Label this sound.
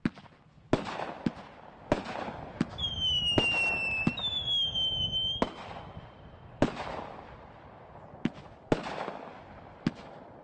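firework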